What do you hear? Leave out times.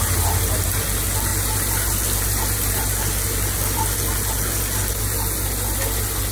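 Onion-tomato masala sizzling gently in a non-stick pan on the stove, a steady hiss, with a few soft low knocks as boiled eggs are set into it.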